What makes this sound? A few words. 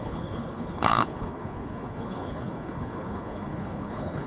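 crow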